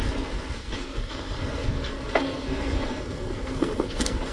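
Wind rushing over the camera microphone as a mountain bike rides fast over a dirt trail's rollers and jumps, with a steady rumble of tyres on dirt and a few sharp clicks and rattles from the bike.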